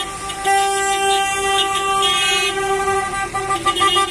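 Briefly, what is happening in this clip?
Car horns honking from a slow-moving vehicle convoy, some held and some pulsed.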